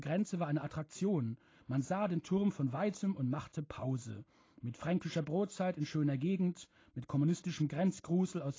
Produktion: Deutschlandradio Kultur/Norddeutscher Rundfunk 2009